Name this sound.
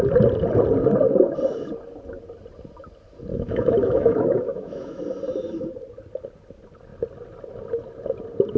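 scuba bubbles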